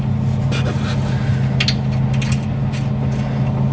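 A steady low hum runs throughout, under a scatter of light metallic clicks and clinks from a nut and hand tools being worked onto the lower mount of a front air shock.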